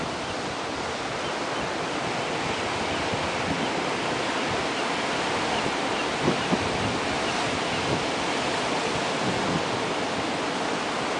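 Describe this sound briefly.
Ocean surf breaking and washing over a rocky shore: a steady rush of waves, with a few brief low bumps of wind on the microphone.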